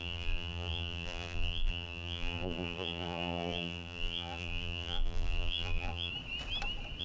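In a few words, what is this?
frog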